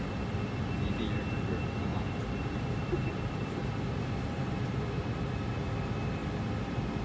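Steady cockpit noise of an Airbus A320 flight simulator in flight: simulated engine and airflow rumble, with a faint steady high whine.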